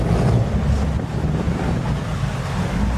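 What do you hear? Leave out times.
Boat engine rumbling steadily under the rush of churned water at the stern, with wind buffeting the microphone.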